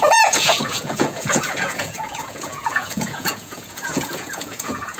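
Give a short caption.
Domestic chickens clucking and calling in their coop, a rooster among them.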